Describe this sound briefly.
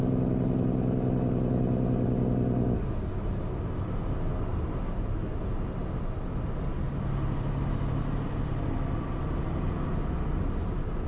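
Semi-truck diesel engine running steadily under a constant rush of road noise.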